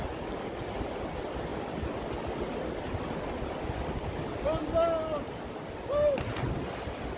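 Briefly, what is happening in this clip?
Steady rushing of a small mountain river cascading into a rock pool.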